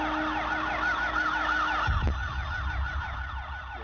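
Several motorcade sirens wailing in a fast yelp, their pitch rising and falling about five times a second, over the rumble of traffic. About two seconds in, a deeper vehicle rumble swells.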